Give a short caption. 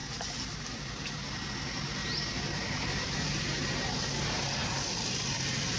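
A road vehicle passing by.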